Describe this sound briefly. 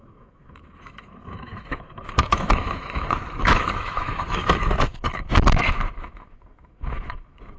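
Rustling and scraping of dry brush and twigs rubbing against the camera while pushing through undergrowth.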